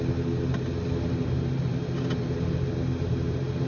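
ATR 72-600 turboprop engine and six-blade propeller droning steadily, heard from inside the passenger cabin: a low hum made of several steady pitches.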